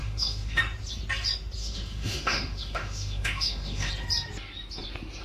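Small birds chirping: a string of short, quick, falling chirps, about two a second, over a faint low rumble.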